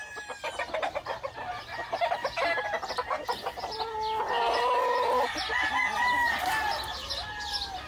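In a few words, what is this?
rooster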